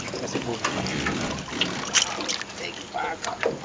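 Hooked peacock bass splashing at the surface beside the boat: scattered small splashes and sloshing water.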